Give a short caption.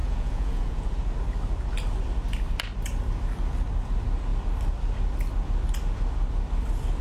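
Seafood shells being handled and pulled apart by gloved hands, giving scattered sharp clicks, over a steady low rumble.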